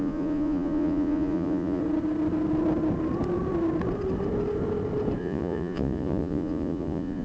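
Electric mountain bike's motor whining under low power, its pitch steady, then rising about four seconds in and falling away near the end as the bike slows. A constant rushing noise runs underneath.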